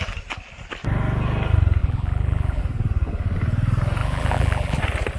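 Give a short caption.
A small motorcycle's engine working up a steep, rough dirt track.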